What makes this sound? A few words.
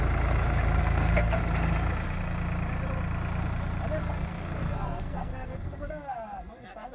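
tractor engine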